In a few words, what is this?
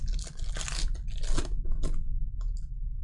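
foil wrapper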